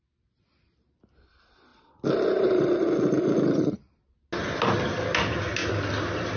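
Small white long-haired dog growling with bared teeth for about two seconds. After a short gap comes a steady noise with a few sharp clicks.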